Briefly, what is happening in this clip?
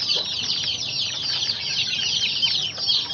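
A brood of ducklings peeping continuously, many high-pitched calls overlapping.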